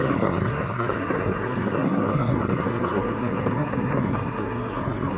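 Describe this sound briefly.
Fiat 480S tractor's 55 hp three-cylinder diesel engine working steadily under load as it drives a 48-blade rotavator through dry soil.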